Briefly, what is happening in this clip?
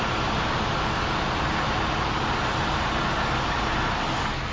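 Diesel engine of a Freightliner Cascadia semi truck rumbling at low speed while backing a trailer.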